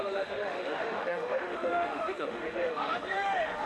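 Indistinct chatter of several men talking at once, with overlapping voices and no single clear speaker.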